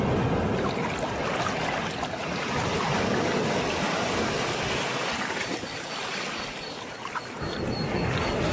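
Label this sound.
ocean waves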